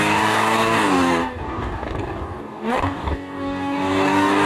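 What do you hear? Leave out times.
Porsche Cayman S's 3.4-litre flat-six engine accelerating hard on a race track. Its pitch climbs through the revs in several separate runs, each ending in a sharp drop at an upshift or a break.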